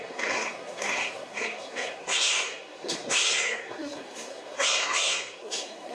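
Puppeteer's squeaky, buzzing, animal-like character voice for the puppets: a run of short calls about two a second, then several breathy hissing bursts, and one longer call near the end.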